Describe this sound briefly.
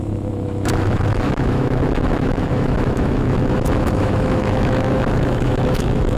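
Motorcycles riding in a group at a steady cruise: a constant engine note with road and wind noise.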